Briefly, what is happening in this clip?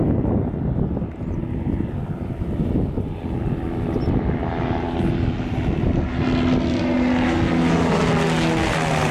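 Softex V-24 twin-engine propeller aircraft flying past low.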